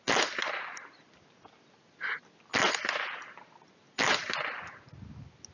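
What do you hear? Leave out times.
Ruger 10/22 .22 rimfire semi-automatic rifle firing a string of shots.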